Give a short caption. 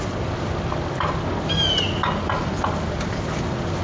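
Birds calling.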